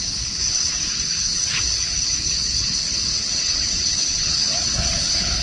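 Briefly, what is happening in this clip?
Steady high-pitched chorus of night insects, with a low rumble underneath.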